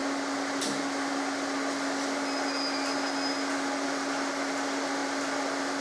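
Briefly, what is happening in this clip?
Welding power source and its water-cooler unit running: steady fan noise with a constant hum.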